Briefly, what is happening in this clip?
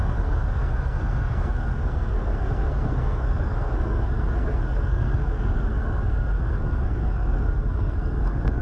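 Steady wind rush and low rumble on an action camera's microphone from a road bike coasting fast downhill, with road noise underneath.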